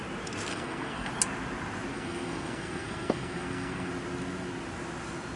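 Steady road traffic in the background, with a vehicle's engine hum swelling and fading through the middle. Three small clicks, about 1, 3 and 5 seconds in, come from hands threading the valve-cover bolts.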